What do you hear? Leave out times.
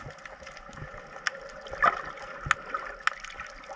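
Water heard underwater.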